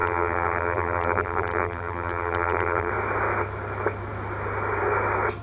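Icom IC-7200 transceiver's receiver hiss from its speaker on 20-metre SSB, a steady static squeezed into the narrow voice band of the SSB filter. It cuts in abruptly as the transmitter is unkeyed after a QRZ call and cuts off abruptly just before the end as it is keyed again.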